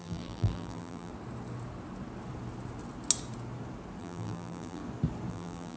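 Custard mix poured from a blender jar onto hardened caramel in a stainless steel flan pan, a faint steady pour with a few soft knocks. About three seconds in comes one sharp little crackle: the set caramel cracking as the custard hits it.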